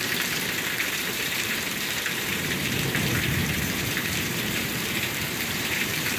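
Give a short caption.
Heavy thunderstorm rain pouring steadily, with low thunder rolling in a few times.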